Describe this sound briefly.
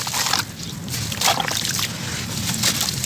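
Wet sand-cement lumps crumbled by hand over a basin of water: a steady run of gritty crunches and crackles, with crumbs and grit splashing into the water.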